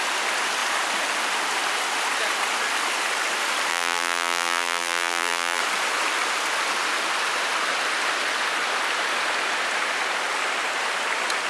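Forest stream running over rocks into a pool: a steady, even rush of water that cuts off suddenly near the end.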